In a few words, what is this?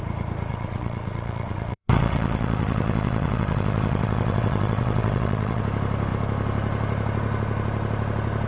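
tractor engine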